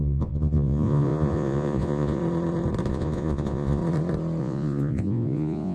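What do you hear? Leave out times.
Rally car engine revving hard and shifting up through the gears, its pitch climbing and dropping again and again.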